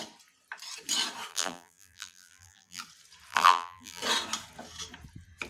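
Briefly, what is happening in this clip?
A long steel spoon scraping and knocking against the inside of a pressure cooker while stirring chicken pieces with spice powder, in irregular strokes.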